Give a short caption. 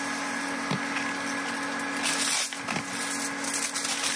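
Aluminium foil crinkling and crackling as it is wrapped around potatoes, with sharp crackles here and there over a steady low hum.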